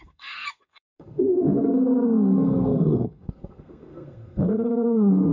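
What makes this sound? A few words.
bird, lion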